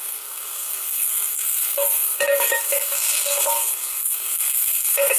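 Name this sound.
cooking pan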